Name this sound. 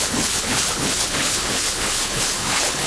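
pressure washer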